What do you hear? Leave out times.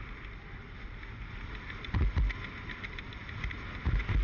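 Skis hissing and scraping over packed snow on a fast downhill run.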